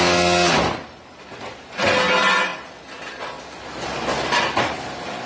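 Automatic brick-making machine line running: a steady mechanical hum cuts off sharply about a second in, followed by scattered metallic clanks and knocks from its steel frame and conveyors, the loudest about two seconds in.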